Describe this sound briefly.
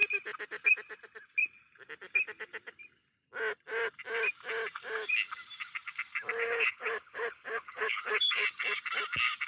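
A flock of migrating waterfowl calling in flight: rapid, repeated calls from many birds in several bursts.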